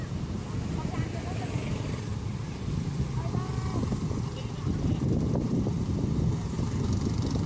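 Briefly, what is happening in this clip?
A car driving slowly past close by, its engine and tyres making a steady low rumble, with faint voices in the background.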